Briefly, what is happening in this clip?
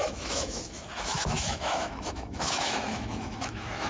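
A hardcover book being handled.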